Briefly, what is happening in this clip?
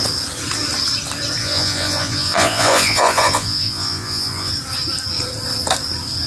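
Insect trilling steadily in a high, evenly pulsed tone.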